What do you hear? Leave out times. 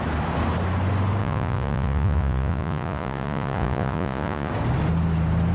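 Road traffic: a nearby vehicle engine's low drone over steady road noise.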